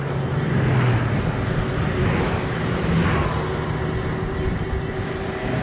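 Vehicle noise: a steady low hum with rushes of noise that swell and fade several times.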